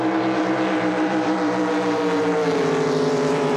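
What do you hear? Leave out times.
Racing drag boat engine running flat out at high, steady revs.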